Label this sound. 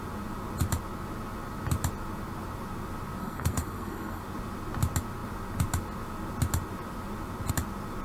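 computer mouse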